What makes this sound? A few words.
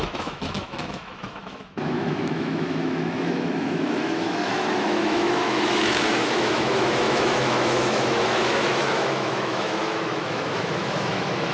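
race cars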